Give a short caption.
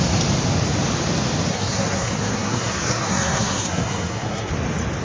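Steady outdoor noise of surf and road traffic, an even wash with no distinct events.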